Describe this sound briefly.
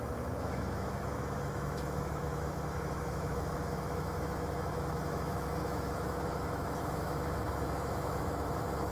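Diesel engine of a Caterpillar D6T LX crawler dozer running steadily and growing gradually louder.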